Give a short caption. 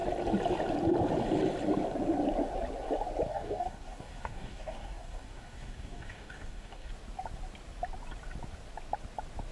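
Muffled, gurgling water noise picked up by a camera submerged in a lake, heard through its waterproof housing.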